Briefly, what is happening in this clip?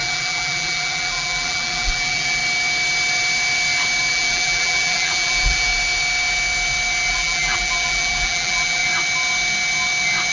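DeWalt router on a CNC machine running steadily with a constant high whine while the machine moves it through a cut.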